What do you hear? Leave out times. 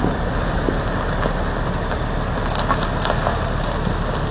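Idling vehicle engine hum with a steady outdoor rumble.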